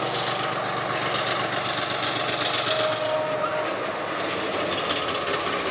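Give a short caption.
EMD diesel-electric locomotives rolling slowly past at close range, their diesel engines running with wheels clicking over the rail joints.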